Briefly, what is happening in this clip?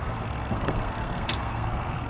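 Steady low hum and wind noise aboard a bass boat, broken by a few sharp clicks and knocks.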